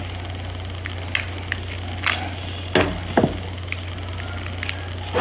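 Crab shell snapping and cracking as it is picked apart by hand: a few short sharp clicks, the loudest about two and a half seconds in and a longer crunch near the end, over a low steady hum.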